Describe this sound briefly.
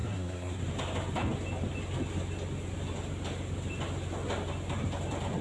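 Fishing boat's engine running at a steady low drone, with irregular knocks and clatter over it.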